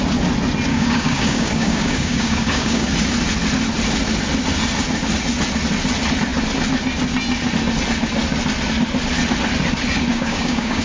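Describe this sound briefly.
Twin ALCo diesel locomotives with ALCo 251 sixteen-cylinder engines chugging under power as a train runs by, with wheels clattering steadily over the rail joints.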